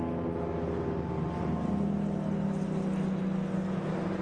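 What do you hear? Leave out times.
Race car engines running on a circuit, their pitch holding, stepping and climbing as the cars accelerate.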